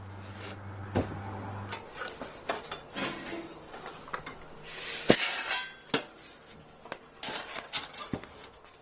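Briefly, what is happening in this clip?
Metal baking trays clanking against a tiered metal rack as trays of gata are loaded into it: a few separate sharp metallic knocks.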